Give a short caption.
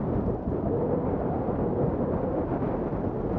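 Steady rush of wind over the microphone of a camera mounted on a hang glider in flight, with a faint wavering whistle coming and going over it.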